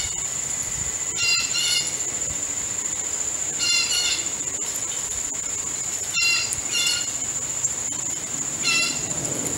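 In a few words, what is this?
crow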